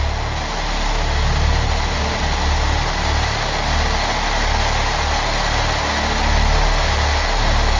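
Chance Vought F4U-4 Corsair's Pratt & Whitney R-2800 radial engine running steadily at display power, heard from inside the cockpit as a deep, even drone with a constant rush of air over the canopy.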